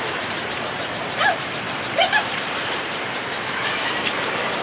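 Steady outdoor street noise with three short, sharp cries, one about one and a half seconds in and two close together just after two seconds, and a brief thin high squeal a little later.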